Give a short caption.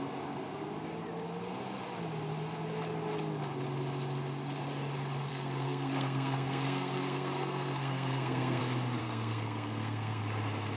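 Personal watercraft (jet ski) engine running at speed.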